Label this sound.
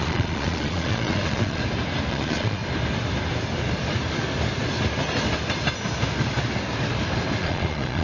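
rumble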